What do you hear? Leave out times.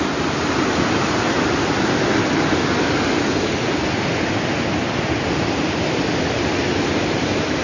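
Steady rush of whitewater rapids in a fast mountain river, an even, unbroken sound of churning water.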